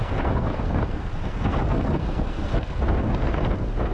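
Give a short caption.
Heavy wind buffeting the camera microphone on a moving motorcycle, with the motorcycle's running and road noise underneath: a loud, steady rush.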